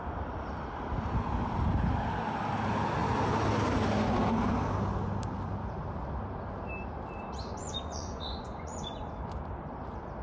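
A small SUV driving past on the road, its tyre and engine noise swelling to a peak about three and a half seconds in and then fading away. A few bird chirps follow a few seconds later.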